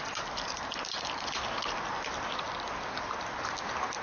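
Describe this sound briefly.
Yellow Labrador puppy gnawing a raw chicken leg.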